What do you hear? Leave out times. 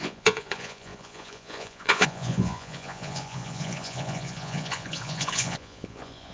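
Sharp metal clanks of a steel bowl against a cooking pot.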